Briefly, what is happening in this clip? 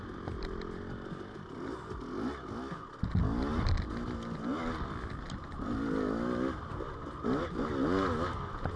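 KTM 300 XC-W two-stroke dirt bike engine being ridden, its revs rising and falling over and over.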